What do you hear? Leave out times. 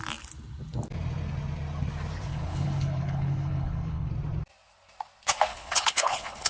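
A car tyre crushing brittle plastic toys and crumbly objects: a run of about six short crunching and cracking bursts, each cut off abruptly.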